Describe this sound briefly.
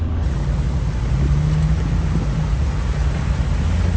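Off-road wrecker truck's engine running at low speed as it tows a rock-crawler buggy on its boom along a dirt trail, its pitch drifting up and down.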